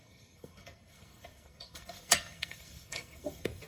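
A wrench on a car's lug nuts: scattered sharp clicks and knocks of the socket and metal as the nuts are worked loose, the loudest about halfway through.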